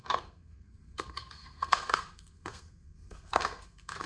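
Plastic packaging crinkling and rustling in irregular bursts as accessories are pulled out of a camera box.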